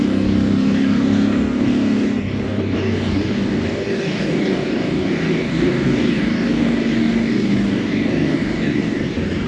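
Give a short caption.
Motorcycle engine running under way.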